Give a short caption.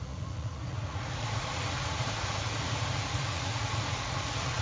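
Trane 80% gas furnace running with its burners lit.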